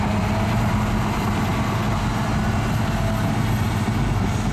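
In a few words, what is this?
bulldozer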